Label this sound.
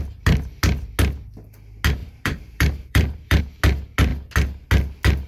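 axe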